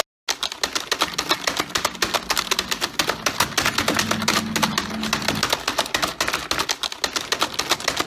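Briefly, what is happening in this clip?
Computer keyboard being mashed frantically, with flat hands slapping many keys at once.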